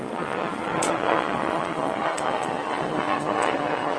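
Union Pacific GE AC44CW diesel locomotives heading a stopped coal train, engines running with a steady droning whine that comes in about half a second in and slowly sinks in pitch. A few sharp high ticks sound over it.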